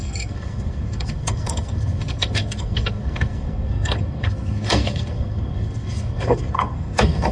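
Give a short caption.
Light metallic clinks and clicks of drum brake shoes, return springs and hardware being handled and fitted by hand.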